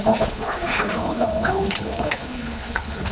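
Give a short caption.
Eggs sizzling as they fry in the cups of a multi-cup pan. Scattered small clicks and scrapes come from a metal spoon and a knife nudging and turning the eggs against the pan.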